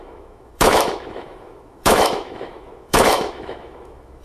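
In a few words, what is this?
pistol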